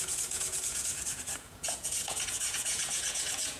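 Damp toothbrush scrubbing the rubber parts and corners of a DSLR camera body: a faint run of quick bristle strokes, with a short pause about one and a half seconds in.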